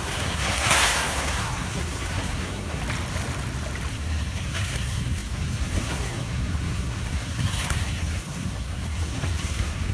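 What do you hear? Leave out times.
Small waves of Lake Ontario lapping and washing against shoreline rocks.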